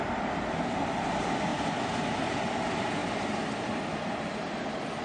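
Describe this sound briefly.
SS9G electric locomotive hauling a passenger train past.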